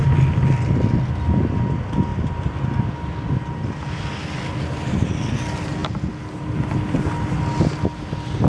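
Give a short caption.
Detachable three-seat chairlift in motion: the haul rope and chair clattering over tower sheaves.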